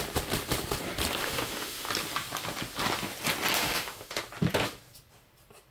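Wisedry silica gel crystals poured from a plastic bag into a plastic tub: a crackly, rustling hiss of grains with bag crinkle, stopping about four and a half seconds in.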